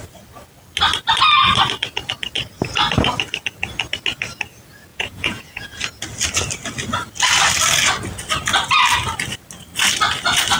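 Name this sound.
chicken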